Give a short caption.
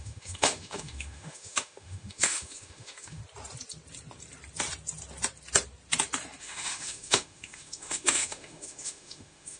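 A metal spoon spreading mayonnaise over chopped boiled egg in a steel salad ring, making soft, irregular scrapes and clicks.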